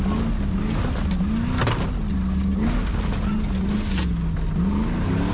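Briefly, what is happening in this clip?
Truck engine being driven hard.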